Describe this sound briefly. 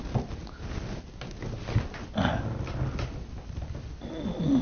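An elderly man's effortful breathing and short grunts, with rustling movement, as he twists round and reaches up to a bookshelf behind him.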